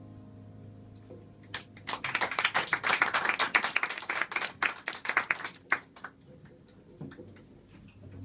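The last note of a violin and double bass fades away, then a small audience applauds for about four seconds, starting about one and a half seconds in and thinning to a few scattered claps.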